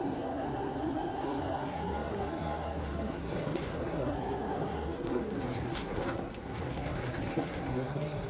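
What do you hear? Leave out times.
Rally car engine heard from inside the cabin, revving hard and changing gear, its pitch climbing and dropping again and again on a gravel stage, with a scatter of sharp knocks from the road.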